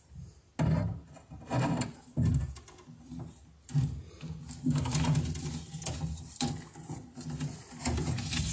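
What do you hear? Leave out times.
Pliers and stiff 10-gauge electrical cable being handled and worked: irregular small clicks, scrapes and rustles with short pauses between them.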